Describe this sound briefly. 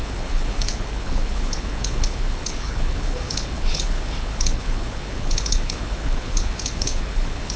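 Computer mouse clicking: faint, irregular single and paired clicks over a steady low hum.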